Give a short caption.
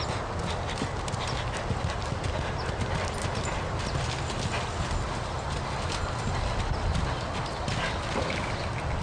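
Unshod hooves of a Thoroughbred mare cantering loose on sand footing: irregular dull hoofbeats with scattered sharper clicks over a steady background noise.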